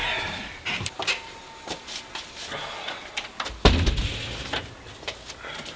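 Wooden front door: a few sharp clicks of the latch and handle, then the door shut with one loud thud about three and a half seconds in.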